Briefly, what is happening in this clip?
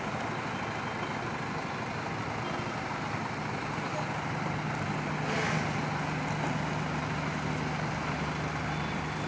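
Scania multi-axle coach's diesel engine running steadily at low speed as the coach manoeuvres to park.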